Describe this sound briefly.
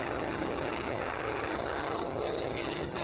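Truck engine revving hard during a burnout, its revs rising and falling over and over.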